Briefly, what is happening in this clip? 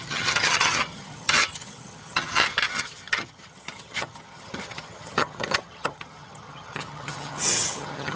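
Knife blade scoring a sheet of aluminium RV siding along a straightedge.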